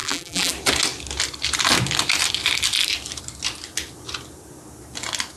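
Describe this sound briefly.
Foil wrapper of a Pokémon trading-card booster pack being torn open and crinkled in the hands.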